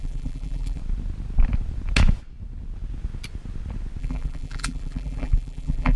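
Handling noise as the camera moves against a camouflage-net hide: scattered knocks, clicks and rustles, with a sharp, loud knock about two seconds in and lighter clicks later.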